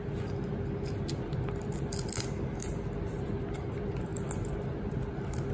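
Shrimp being peeled by hand: scattered small clicks and snaps of shell and head coming away, with a few sharper clicks around the middle, over a steady faint hum.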